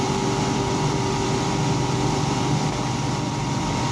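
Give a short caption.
Paper tube polishing machine running.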